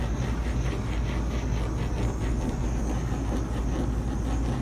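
Small handheld gas torch hissing steadily as its flame is passed over wet acrylic pour paint.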